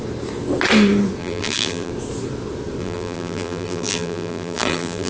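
Hands handling small items, giving a few sharp separate clicks and taps, with a short hummed "mm" near the end.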